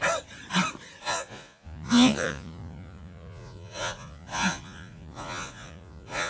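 A young man gasping for breath: a series of about eight short, sharp breaths, two of them with a brief voiced catch, as he comes to.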